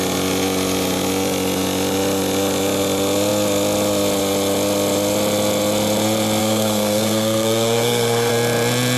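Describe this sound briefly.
A 10 cc single-cylinder glow (nitro) model-aircraft engine turning its propeller, running steadily at low throttle just after starting.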